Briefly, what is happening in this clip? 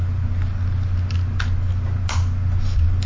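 Scattered clicks and taps of two compact cameras being handled on a table: plastic and metal bodies set down and turned over, controls pressed and battery and card doors opened. A steady low hum runs beneath them.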